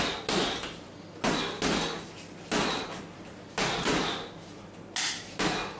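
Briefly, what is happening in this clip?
Boxing gloves striking a hanging heavy punching bag, punches landing in quick combinations of two or three with short gaps between.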